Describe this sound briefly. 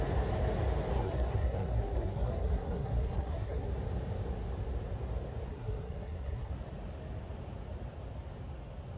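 Heritage diesel locomotive 4464, a New South Wales 44 class Alco, rolling past and away.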